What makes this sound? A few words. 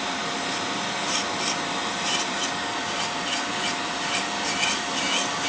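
nail drill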